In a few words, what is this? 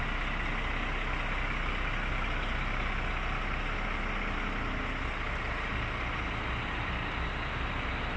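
truck engine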